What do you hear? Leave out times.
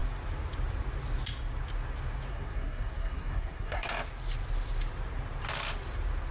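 Small clicks and taps of a pry tool and plastic and metal parts being handled inside an HP Pavilion 15 laptop during disassembly, over a steady low hum.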